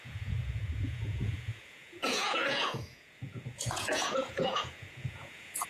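A person coughing: one loud cough about two seconds in, then a few shorter coughs a second or two later.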